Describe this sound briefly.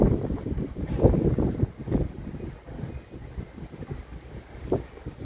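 Wind buffeting the microphone, an uneven low rumble that rises and falls in gusts.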